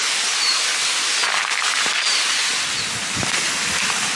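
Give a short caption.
Footsteps on a tarmac lane.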